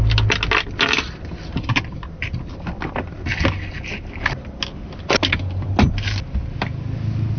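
A blanket and bedding rustling as a person shifts and settles into bed, with scattered light clicks and knocks from handling things nearby.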